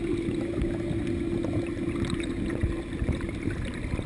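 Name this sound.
water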